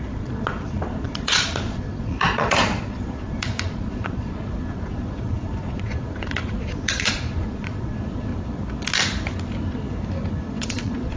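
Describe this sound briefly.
Alaskan king crab leg shell being snipped with kitchen scissors and cracked apart by hand.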